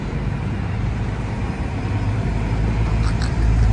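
Road traffic on the adjacent bridge: a steady low rumble that grows louder near the end as a vehicle passes.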